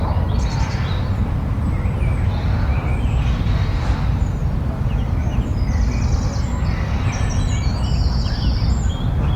Hampstead Parish Church Churchyard, Hampstead, London - Hampstead Parish Church Churchyard
birds, people chatting, construction site nearby
18°C
5 km/hr 130
Greater London, England, United Kingdom, 30 March